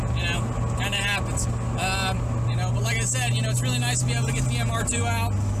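Toyota MR2's engine droning steadily, heard from inside the cabin while driving. Its pitch climbs slightly, then steps down about five seconds in.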